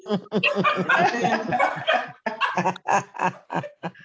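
Women laughing over a video-call connection, in quick repeated bursts.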